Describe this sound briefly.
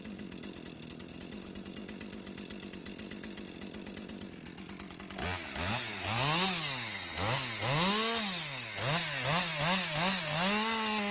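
Ported Husqvarna 550 XP two-stroke chainsaw on a 24-inch bar with 3/8 full-chisel chain.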